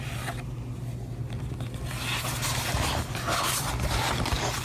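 Paper pages of a picture book being turned and handled: rustling and scraping with a few light clicks, starting about two seconds in over a faint low hum.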